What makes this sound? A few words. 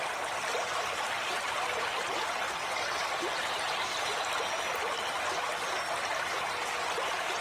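stream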